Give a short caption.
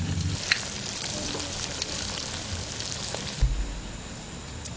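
Lumpia Shanghai spring rolls deep-frying in a wok of hot oil, sizzling steadily with a few sharp pops.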